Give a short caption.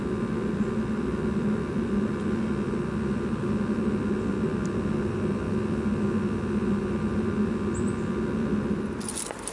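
A gas pack (package heating and cooling unit) running steadily in heating, a constant hum with a held tone.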